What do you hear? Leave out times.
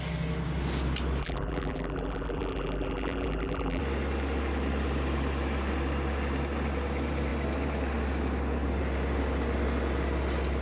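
Caterpillar 320 hydraulic excavator's diesel engine running steadily under load while it scoops and dumps backfill, with a few sharp knocks from the work.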